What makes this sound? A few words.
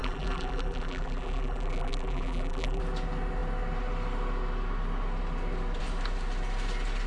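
land-clearing machine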